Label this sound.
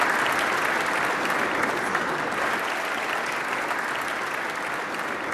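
applause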